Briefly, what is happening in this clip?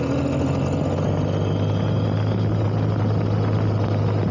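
Motorcycle engine running under way, its pitch rising and dropping back several times as it accelerates and shifts, under a steady rush of wind.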